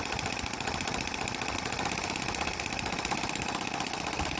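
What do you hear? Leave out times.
Electric starter spinning a YS-115 Warbird Special four-stroke nitro glow engine in a few short spins.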